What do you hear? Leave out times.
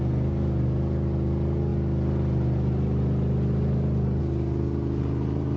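1988 Chevrolet pickup's engine running steadily on the move, a deep even drone.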